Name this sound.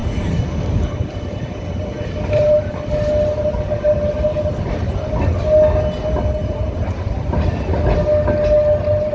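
tram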